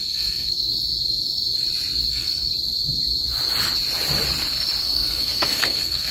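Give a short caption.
A steady, high-pitched chorus of night insects trilling without a break.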